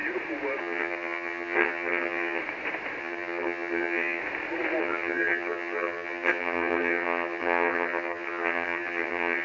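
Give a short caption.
Single-sideband voice from a 40-metre amateur radio transceiver's speaker: another station talking through band noise, the audio thin and band-limited, with a few crackles of static.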